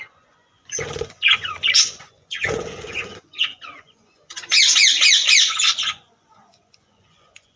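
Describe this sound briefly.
Budgerigars chirping and squawking in short scattered bursts.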